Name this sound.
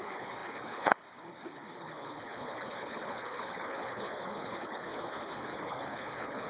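water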